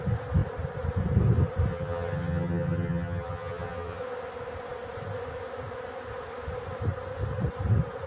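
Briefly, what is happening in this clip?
Many honeybees buzzing around a water feeder: a steady hum of wingbeats.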